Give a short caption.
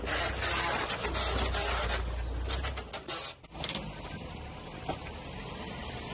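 Off-road 4x4 driving over rough rocky ground: the engine runs low under a gritty crunching and scraping.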